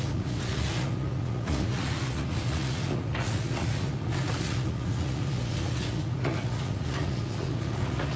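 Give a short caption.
Household tidying: irregular knocks, clicks and clatter of things being handled and cupboard or drawer doors opening and closing, over a steady low hum.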